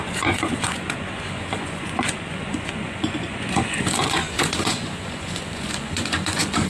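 Cling wrap crackling and crinkling as it is stretched and pressed over the rim of a bowl, in irregular clusters of sharp clicks.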